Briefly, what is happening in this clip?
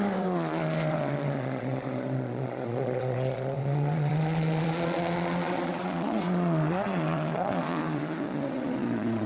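Porsche 996 GT3 RSR's flat-six racing engine heard from trackside as the car laps, revs climbing and dropping repeatedly through upshifts, downshifts under braking and hard acceleration out of corners.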